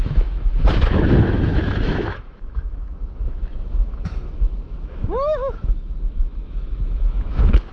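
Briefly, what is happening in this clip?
Broken surf whitewater rushing and splashing around a stand-up paddleboard as it rides the foam, with wind buffeting the microphone.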